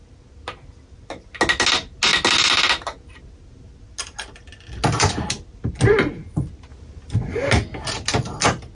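Clicks and rattling clatter of reloading work in three bouts, loudest about one and a half seconds in: a brass case handled at the powder scale, and the Hornady Lock-N-Load AP press cycled with its case-activated powder measure throwing a charge.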